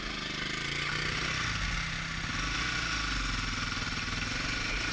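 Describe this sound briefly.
Sport ATV engine pulling away from idle.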